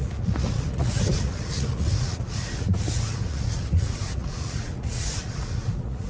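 Inside a car creeping across a wet parking lot while parking: a steady low engine and road hum, with repeated short swishes and a few light knocks.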